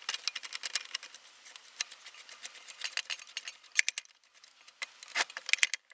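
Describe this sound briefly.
Irregular clicks, taps and clinks of hand tools and small metal parts as a Honda GX160 small engine is taken apart by hand.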